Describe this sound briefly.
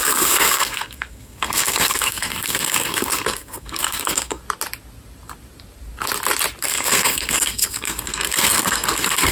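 A clear plastic bag of spare harp strings and small parts crinkling as it is pulled from a mesh pocket and handled.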